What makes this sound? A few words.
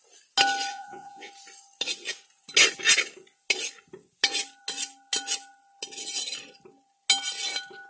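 ladle and pan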